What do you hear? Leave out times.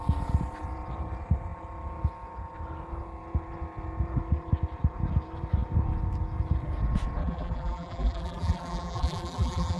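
Rumbling and thudding handling noise on a phone microphone as it is carried around, over a steady hum.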